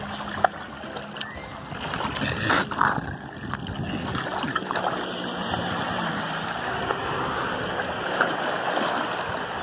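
Water splashing and sloshing as a dog swims and thrashes in shallow water, louder about two and a half seconds in, over a steady rushing noise.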